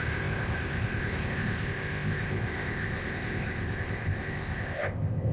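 Railcar toilet's flush cycle hissing steadily, then cutting off suddenly with a small click about four and a half seconds in. The low rumble of the train carries on underneath.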